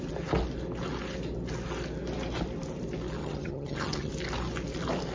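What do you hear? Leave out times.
Spoon stirring chunky tuna salad with Miracle Whip in a plastic tub: faint wet squishing and scraping.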